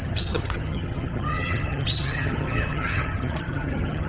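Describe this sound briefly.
Birds calling.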